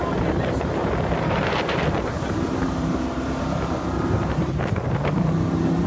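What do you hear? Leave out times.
Jet boat's engine running under way over rushing water, with wind buffeting the microphone.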